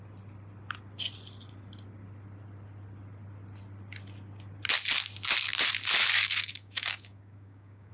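Hard plastic toy pieces clattering and clacking together in a quick run of five or six loud, sharp cracks about five seconds in, over a faint steady hum.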